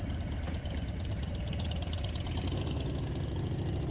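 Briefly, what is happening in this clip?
Motorcycle engine running steadily at cruising speed, heard from on board the riding bike.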